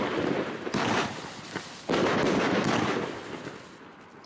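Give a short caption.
Luypaers 'Canada Lynx' consumer firework cake firing shot after shot.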